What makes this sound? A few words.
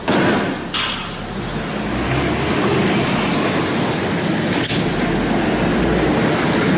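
armoured vehicle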